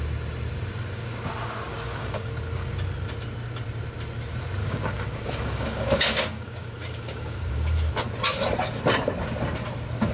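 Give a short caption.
Jeep JL Wrangler Rubicon crawling up a rock obstacle at low speed.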